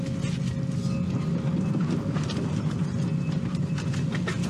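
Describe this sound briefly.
Excavator's diesel engine running under load, heard from inside the cab, with a steady whine, while the bucket and thumb grab and crush logs and brush, giving repeated cracks and snaps of breaking wood.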